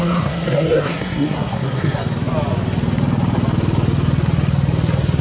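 A small engine running steadily nearby with an even pulsing beat, growing somewhat louder about halfway through.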